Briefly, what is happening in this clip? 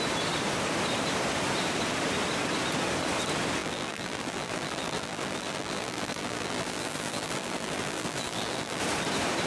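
Steady rushing water noise.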